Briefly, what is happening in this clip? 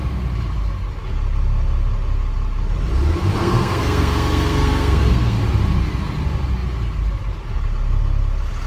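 The truck's 6.7-litre diesel engine idling.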